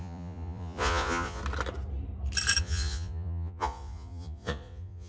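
Kitchen handling sounds: a brief rustle, then a few bright metallic clinks, the loudest part, and two sharp clicks as a plate and a metal canister lid are handled.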